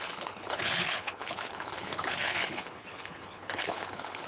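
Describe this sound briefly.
Footsteps scuffing along a dry dirt path with the clinking and rattling of a metal backpack sprayer carried by a walking man, in uneven steps and knocks.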